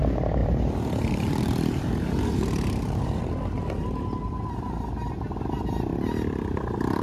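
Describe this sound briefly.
Motorcycle engines and road noise of a moving procession.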